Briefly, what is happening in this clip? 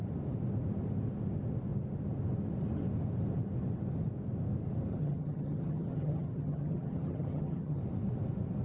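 Steady low rumble inside the cabin of a Boeing 777-300ER in cruise: engine and airflow noise, unchanging throughout.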